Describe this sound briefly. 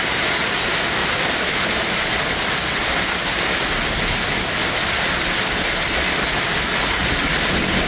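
Torrential rain mixed with hail pouring down, a loud, steady hiss that does not let up.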